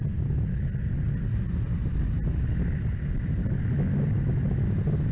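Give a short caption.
Firefighting handline nozzle flowing a foam stream close to the microphone.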